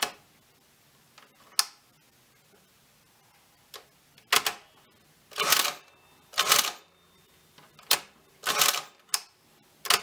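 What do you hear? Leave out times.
Hamann Automat V electro-mechanical calculator working through a division by hand as repeated subtraction: short bursts of motor whirr and gear clatter, one per turn of the mechanism, with single clicks between them.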